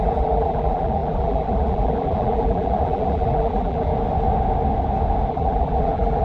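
Doha Metro train running steadily through a tunnel, heard from inside the front car: a constant low rumble under a steady mid-pitched hum.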